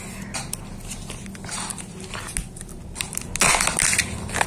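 The foil wrapper of a Kinder Joy egg being peeled and torn open: a few faint crinkles, then a louder cluster of sharp rustles about three and a half seconds in, lasting about a second.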